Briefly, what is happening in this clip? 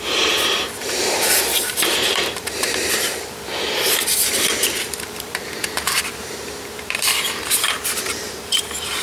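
Hands handling a Takstar SGC-598 shotgun microphone in its plastic shock mount, with scattered clicks and rubbing on the plastic body and foam windscreen.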